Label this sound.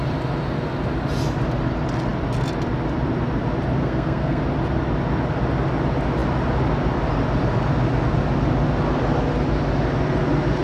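diesel locomotive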